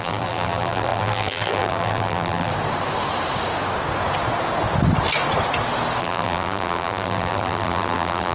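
Outdoor ambience: a steady faint hiss with a low hum, broken by two sharp clicks about a second in and a dull thump followed by a click around five seconds in.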